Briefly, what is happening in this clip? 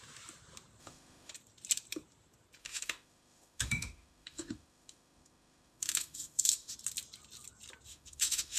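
Scissors snipping the antennae and whiskers off raw prawns: short, crisp cuts in irregular clusters.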